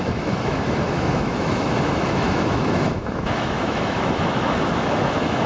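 Wind buffeting the microphone over the steady wash of surf breaking on the beach, with a brief dip a little past halfway.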